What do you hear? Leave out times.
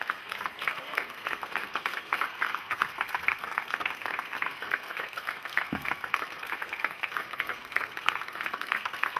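Theatre audience applauding the cast at a curtain call.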